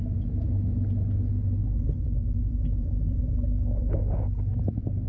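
Steady low rumble and hum of an aquarium water pump and its outflow, heard through a camera submerged in the tank, with a few faint knocks about four seconds in.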